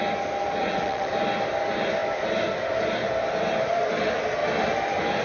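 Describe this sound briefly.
Model trains running on a track loop: a steady electric-motor whine over an evenly repeating rumble of wheels rolling on the track.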